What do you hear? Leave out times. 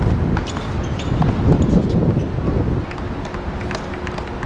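Outdoor wind buffeting the microphone in gusts that swell and fade.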